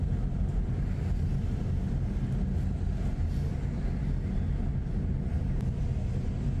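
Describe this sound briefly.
Steady low rumble of a car's engine and tyres, heard from inside the cabin while driving slowly along a street.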